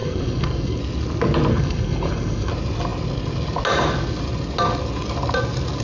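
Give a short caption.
Chopped vegetables sautéing in rendered bacon and calabresa sausage fat in a metal pot, with a steady sizzle, while a plastic spoon stirs them, scraping through the vegetables and knocking against the pot several times.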